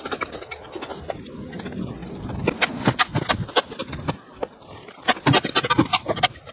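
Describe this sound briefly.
A garden rake scraping and dragging through dry leaves, twigs and soil.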